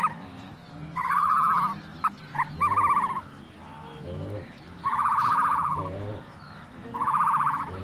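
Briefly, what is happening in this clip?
Domestic turkeys gobbling and calling: a string of repeated calls.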